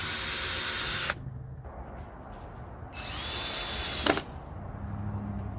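Cordless drill driving screws through metal pipe strap into a treated 2x4. It makes two runs of about a second and a half each, each spinning up with a rising whine, and the second ends with a sharp click.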